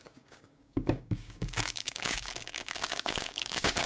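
A foil trading-card pack wrapper crinkling and tearing as it is ripped open by hand, after a single knock about a second in.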